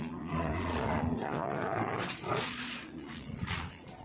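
Dog growling while pulling on a rope tug toy in play, loudest about halfway through, with a few short knocks near the end.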